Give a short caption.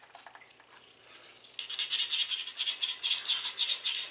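Small electric motor and gears of a 1988 Tyco slot car running on the track.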